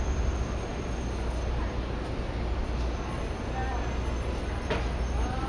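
Street traffic: a steady low rumble of passing vehicles, with faint voices of passers-by about two thirds of the way in.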